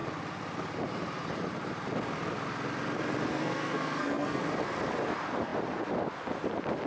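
An engine running steadily, with wind buffeting the microphone; its pitch rises slightly about halfway through.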